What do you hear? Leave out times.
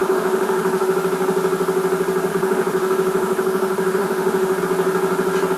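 An engine idling steadily with a fast, even pulse, heard thinly through a television speaker.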